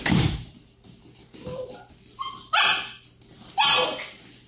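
A small dog barking twice, two short sharp barks about a second apart in the second half, with a few faint whines before them. A loud thump just after the start is the loudest sound.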